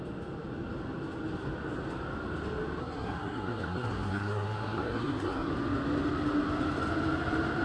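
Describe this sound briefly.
Alstom NS16 rubber-tyred metro train pulling away and accelerating. The traction-motor whine rises slowly in pitch and the running noise grows steadily louder.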